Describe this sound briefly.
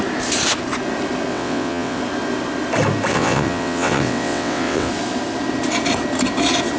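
Steady whine and hum from a DIY CNC machine standing under power, with scattered light knocks and clinks as an aluminium soda can is handled and set down on the wooden spoilboard under the Z-axis bit.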